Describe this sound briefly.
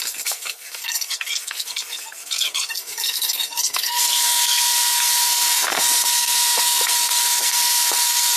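Scattered squeaks and scuffs from finishing work on a wood floor, a rag wiping and a roller spreading finish over the boards.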